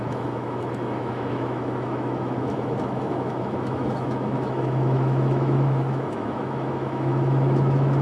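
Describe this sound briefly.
Ferrari California T's twin-turbo V8 running with the car under way, over road and tyre noise.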